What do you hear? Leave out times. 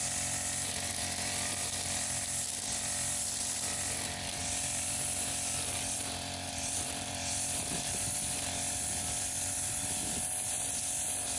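Backpack brush cutter's small engine running at a steady speed while its cutting head works through tall grass.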